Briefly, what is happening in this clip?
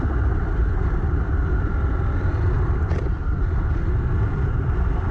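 Vaterra Twin Hammers RC buggy with a brushless motor driving on paddle tyres through sand, heard from on board.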